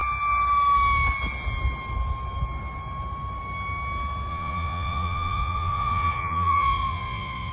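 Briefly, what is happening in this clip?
Small 3D-printed radio-controlled F-22 model flying.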